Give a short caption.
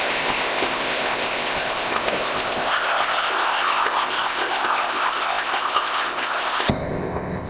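Vydrica forest brook running and trickling over stones and logs in little cascades, a steady rush of water.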